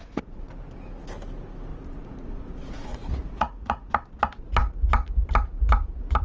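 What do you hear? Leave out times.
Chef's knife chopping mushrooms on an end-grain wooden cutting board.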